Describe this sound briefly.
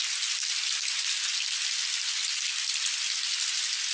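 Onions and curry leaves frying in oil in a non-stick pan: a steady sizzling hiss with scattered small crackles and pops.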